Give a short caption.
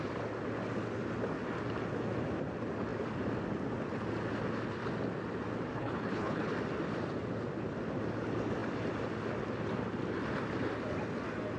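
Strong wind buffeting the microphone over choppy, whitecapped river water: a loud, steady rushing noise, with a faint low steady hum underneath.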